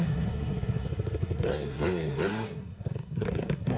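Honda CRF150R's single-cylinder four-stroke engine revved in several quick throttle blips, its pitch rising and falling, then opened up near the end as the bike lifts into a wheelie.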